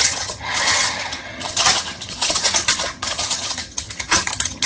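Foil Pokémon booster pack wrapper crinkling and tearing as it is opened, in a run of irregular rustling bursts with a few sharp crackles near the end.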